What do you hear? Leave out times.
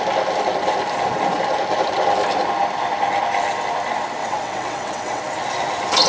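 A small bench machine tool's motor runs steadily while its cutter works a metal piece clamped in a vise, fed by hand with a lever.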